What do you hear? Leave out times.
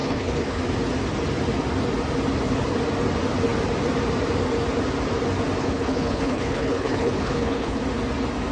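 Steady mechanical drone from an automatic car wash tunnel's equipment: a continuous hum with a low steady tone underneath, hardly changing.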